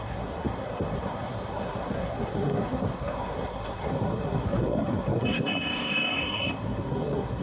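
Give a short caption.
Diesel engine of a JCB 3DX backhoe loader working, with a tractor engine running alongside.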